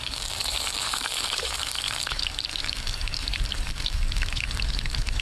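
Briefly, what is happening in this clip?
Oil sizzling and crackling as breadcrumb-coated balut duck eggs deep-fry in a wok, a dense patter of tiny pops that grows gradually louder.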